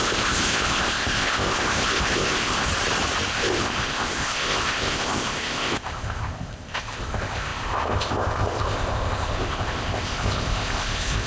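A car driving through a flooded street, its tyres throwing up a steady hiss of spray, with wind buffeting the microphone held out of the window. The noise drops away briefly about six seconds in.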